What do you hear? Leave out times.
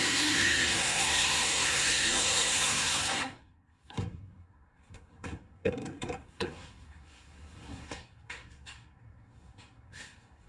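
Ryobi cordless grinder with a cut-off wheel slicing through thin sheet steel, running with a steady high whine and grinding hiss.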